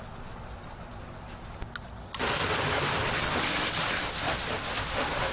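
A steady spraying hiss on the kayak's plastic hull, starting suddenly about two and a half seconds in, as the boat is wet down with cleaner; a single click comes just before it.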